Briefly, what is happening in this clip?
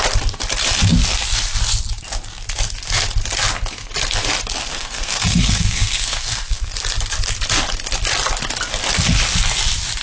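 Trading-card pack wrappers being torn open and crinkled by hand, a dense run of crackling and ripping, with a few dull knocks against the table.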